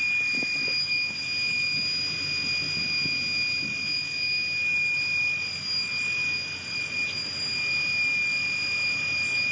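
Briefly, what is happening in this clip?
Old GMC truck engine running steadily under the open hood, a low uneven rumble with a steady high-pitched whine over it.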